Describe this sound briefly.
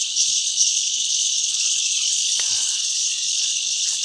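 Steady, high-pitched chirring chorus of forest insects such as crickets.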